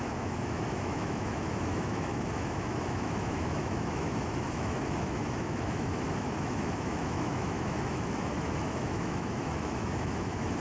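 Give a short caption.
Loud, steady rush of white water pouring through the Imatrankoski rapids channel, fed by a release through the hydroelectric dam's spillway gates.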